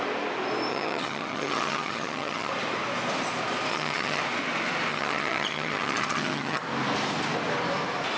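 Steady din of motor vehicle traffic, with a few faint knocks.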